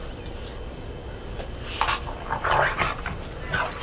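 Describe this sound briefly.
Dogs playing rough together, making short vocal sounds in bursts.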